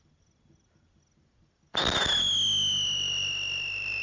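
Whistling wheel ground-spinner firework bursting into action about two seconds in: one loud, shrill whistle that slowly falls in pitch over a hiss of spraying sparks.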